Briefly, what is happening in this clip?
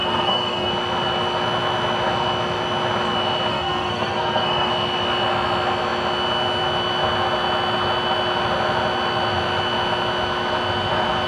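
Small electric blower running steadily, forcing air into a waste-oil burner stove: an even rush of air over a steady motor hum.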